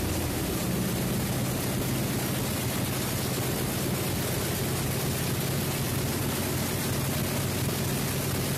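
Radial aircraft engine running at speed on a test stand, turning its propeller: a loud, steady engine and propeller noise with a deep hum underneath.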